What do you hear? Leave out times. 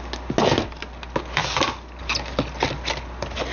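Kitchen knife cutting a Korean green onion (daepa) on a wooden cutting board.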